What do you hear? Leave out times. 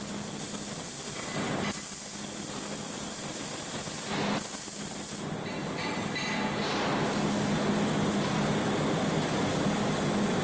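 MIG welding arc crackling and hissing steadily over a low hum, stopping briefly a few times as the torch is lifted.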